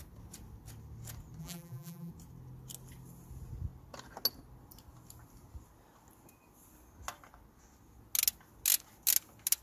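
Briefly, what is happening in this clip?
Hand socket ratchet clicking as a thermostat housing bolt is wound in. A few scattered clicks come first.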